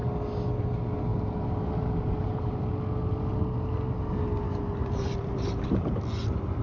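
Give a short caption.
Spinning reel working under the load of a big jack crevalle: a steady whirr from the reel.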